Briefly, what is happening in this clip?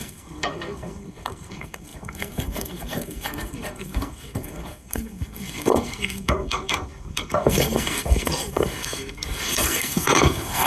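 Small metallic clicks and scrapes of a large flat-blade screwdriver turning the stiff screw of a gas isolation valve on a gas fire's supply pipe, shutting the fire off.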